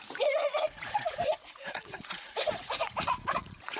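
Pool water splashing, with a young girl's short wordless vocal sounds about half a second in, around a second and a half, and again near three seconds.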